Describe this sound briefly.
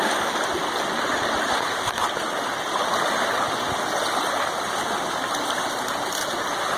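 Small waves from a wind-chopped lake lapping and splashing steadily against rocks along the shoreline, a continuous wash of water.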